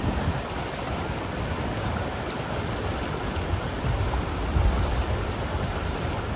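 Swollen creek running high and swift, rushing and churning over a small drop into whitewater: a steady, even wash of water noise.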